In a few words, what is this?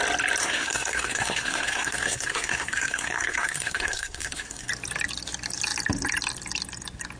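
pouring water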